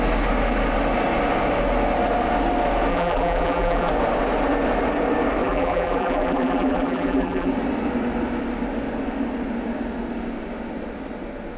schuettbuergermillen, train tunnel
a second recording at the same place. This time a train comes from the other side of the mountain tunnel - hooting a signal - passing by.
Eine zweite Aufnahme am selben Platz. Diesmal kommt ein Zug von der anderen Seite des Bergtunnels - ein Signal ertönt - er fährt vorei.
Un deuxième enregistrement au même endroit. Cette fois, un train arrive depuis l’autre côté du tunnel sous la colline – klaxonne – passe.
Project - Klangraum Our - topographic field recordings, sound objects and social ambiences
Kiischpelt, Luxembourg, 3 August 2011